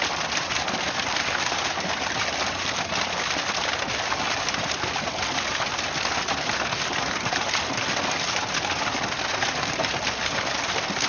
Botanique, Rue Royale, Saint-Josse-ten-Noode, Belgium - Little fountain
Région de Bruxelles-Capitale - Brussels Hoofdstedelijk Gewest, België - Belgique - Belgien, European Union, 19 June 2013